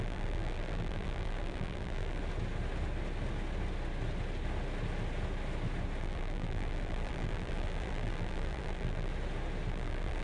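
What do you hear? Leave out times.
Heavy rain and floodwater rushing down a street, a steady loud rush of noise with no breaks.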